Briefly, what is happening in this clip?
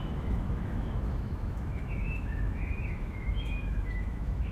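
Evening outdoor ambience: small birds chirping in short, scattered calls over a steady low background rumble.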